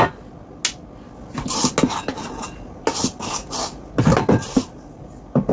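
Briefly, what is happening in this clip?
Metal spoons clinking and scraping against a metal mixing bowl and each other as thick cake batter is scooped out and spooned into cases.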